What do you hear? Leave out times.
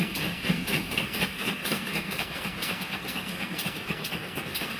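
Steam-hauled train running along the line, heard from a carriage close behind the locomotive: a fast, steady rhythmic beat with wheels clattering on the rails.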